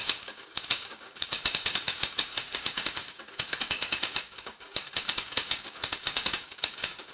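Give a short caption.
Rapid, dense clicking.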